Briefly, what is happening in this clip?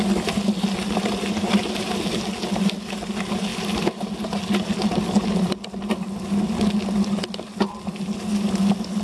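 Wind and rolling noise picked up by a bike-mounted camera riding a gravel trail: a steady low hum with jolts and rattles from the rough surface.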